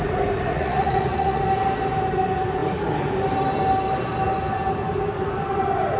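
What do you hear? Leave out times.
Go-karts running laps on an indoor track: the steady, high whine of their electric motors over a background hum.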